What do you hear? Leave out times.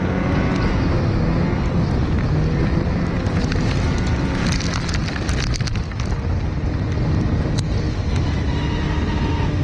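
Snowmobile engine running at speed on a trail, heard from the rider's seat. Its pitch rises and falls with the throttle.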